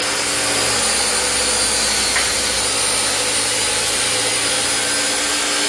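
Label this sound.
stirrer motor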